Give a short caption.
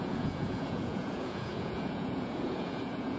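Passenger train hauled by a ZSSK class 383 (Siemens Vectron) electric locomotive passing on the main line.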